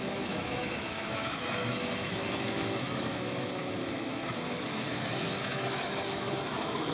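Lionel tinplate toy train running: a steady electric-motor whir with the wheels rattling along tinplate track.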